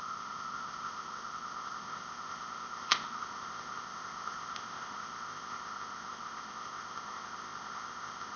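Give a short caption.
A dark chocolate bar with marzipan filling snapping in half with one sharp crack.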